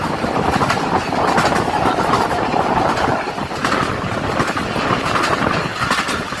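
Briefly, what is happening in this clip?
Bangladesh Railway passenger coaches running at speed, heard from an open coach window: continuous wheel-on-rail rumble with frequent clicks as the wheels pass over rail joints.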